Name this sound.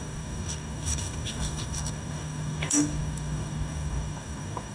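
paintbrush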